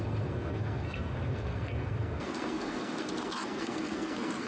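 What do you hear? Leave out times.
Glass noodles being slurped from a spicy fish-cake broth.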